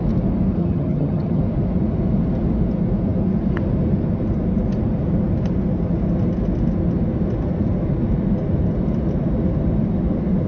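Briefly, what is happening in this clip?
Steady cabin noise of an airliner in flight: the jet engines and rushing air heard from a window seat inside the passenger cabin, a constant low rumble with a faint steady hum in it.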